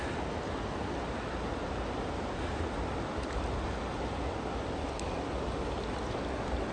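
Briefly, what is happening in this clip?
Shallow, stony river water rushing steadily over rocks in a riffle, with a few faint clicks along the way.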